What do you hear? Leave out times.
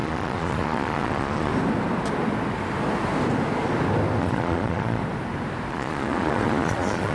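Steady rushing noise of wind on the microphone and falling rain, with a couple of faint clicks.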